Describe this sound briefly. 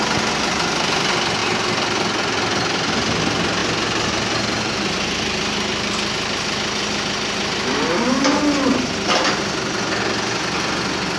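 Tractor engine running steadily as its front-loader bucket pushes manure.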